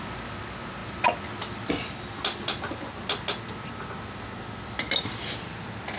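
Light metallic clicks and taps from small metal pieces being handled. There are about ten sharp ticks, several in quick pairs, and the loudest, about half a second in, has a brief ring.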